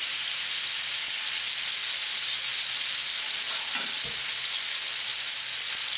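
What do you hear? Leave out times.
Floured sea bass fillets sizzling in hot oil and freshly poured white wine in a frying pan, a steady high hiss as the wine boils off.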